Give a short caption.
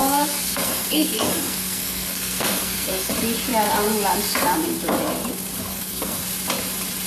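Shrimp and vegetables sizzling in a large frying pan while a wooden spatula stirs and scrapes them.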